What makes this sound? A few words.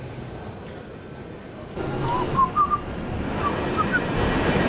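airport terminal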